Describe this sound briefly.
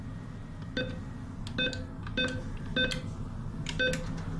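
NCR ATM keypad beeping as a PIN is keyed in: a quick, uneven run of about eight short beeps.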